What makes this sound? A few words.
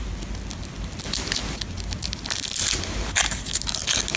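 foil wrapper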